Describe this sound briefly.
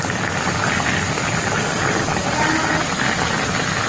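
Water boiling around whole long eggplants in a pan: a faint, steady bubbling.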